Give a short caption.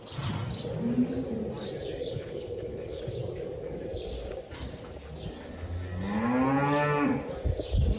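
Dairy cows, Holsteins, mooing again and again: shorter, lower calls throughout.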